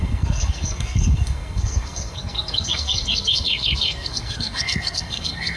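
Songbirds chirping and singing, with a fast trill of high notes in the middle. Low dull thumps sound underneath.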